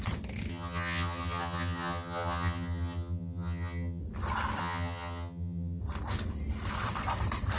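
Small plastic toy fishing game being twisted by hand to wind it: scratchy plastic clicking and scraping in irregular spells, with a couple of short pauses.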